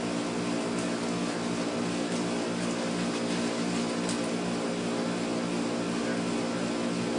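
A steady mechanical hum, like a fan or air-conditioning unit, under a faint hiss, with a few faint ticks.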